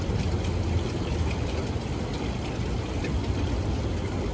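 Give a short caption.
Steady rain falling on a wet wooden deck and lawn, a continuous even hiss with scattered drop ticks, under a low, shifting rumble of wind.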